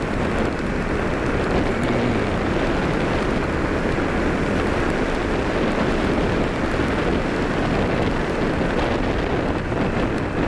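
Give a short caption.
Steady wind rush on the microphone of a moving motorcycle, with the engine and road noise running underneath.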